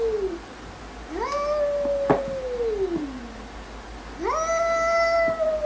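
Domestic cat giving three long, drawn-out meows. The second and third rise, hold, then fall in pitch. There is a short click about two seconds in.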